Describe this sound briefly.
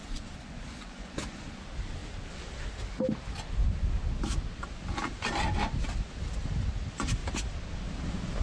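Tools being handled and set down against wooden logs: a hand saw and a black-handled tool clattering and knocking on the wood in a few quick clusters.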